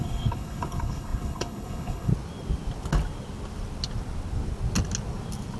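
Water lapping against the boat hull with scattered clicks and knocks of fishing gear being handled on the deck, one sharp knock about three seconds in.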